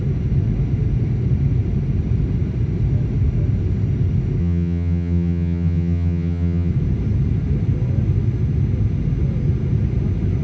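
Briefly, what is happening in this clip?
Airliner cabin noise during the descent to landing: the steady low rumble of the engines and airflow heard from inside the passenger cabin.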